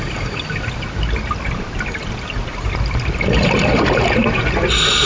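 Scuba regulator breathing heard underwater: a short hiss of inhalation at the very start, a gurgling burst of exhaust bubbles a little past the middle, and another inhalation hiss in the last second.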